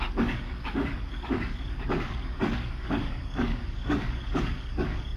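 Toy steam locomotive running on its plastic track, a rhythmic clatter of about two beats a second over a steady low hum.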